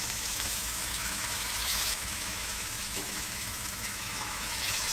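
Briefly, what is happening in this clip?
Thin pork steaks sizzling steadily in garlic oil in a hot frying pan.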